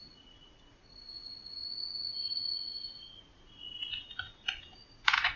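Computer keyboard keystrokes: a few light taps, then a quick run of typing near the end, over a faint high thin tone.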